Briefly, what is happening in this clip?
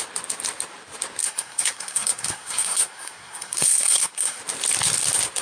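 Irregular light clicks and rustles of handling.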